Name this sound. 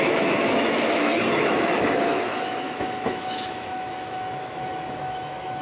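level crossing bell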